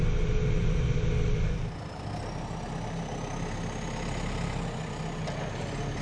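JCB backhoe loader's diesel engine running as it drives, loud and close from inside the cab at first. About one and a half seconds in it drops to a quieter sound heard from outside the machine, with a faint high whine.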